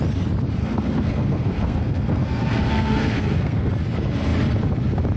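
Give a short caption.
Wind buffeting the microphone on a moving motorcycle, a steady heavy rumble with the ride noise underneath.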